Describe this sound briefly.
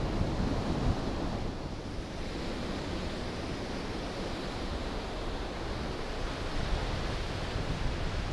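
Sea surf breaking and washing over shoreline rocks, a steady rushing wash that swells and eases, with wind rumbling on the microphone.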